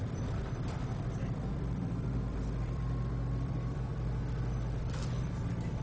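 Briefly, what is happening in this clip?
A New Routemaster hybrid double-decker bus running, heard from inside the bus.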